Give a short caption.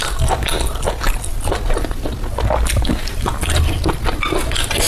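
Close-miked eating sounds: chewing and biting into spicy braised chicken and potatoes, a steady run of short crisp crunches and moist smacks, with a fresh bite taken later on.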